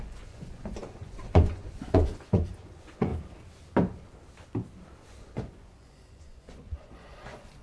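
Footsteps climbing a wooden staircase: about seven heavy treads, one every half second to a second, growing fainter toward the end.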